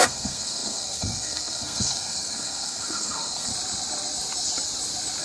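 Steady high-pitched insect chorus, with one short sharp knock about half a second in.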